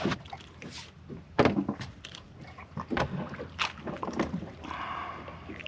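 Scattered knocks and clatter of gear being handled aboard a small fishing boat, over faint water sloshing against the hull.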